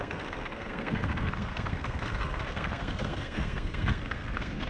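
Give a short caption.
Mountain bike descending a rocky singletrack: tyres crunching and rattling over loose stones and dry leaves, with many sharp clicks and knocks over a heavy low rumble.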